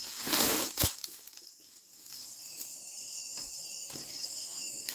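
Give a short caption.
A cardboard shipping box being opened by hand: packing tape scratched at and torn off in short rips, with the cardboard crinkling.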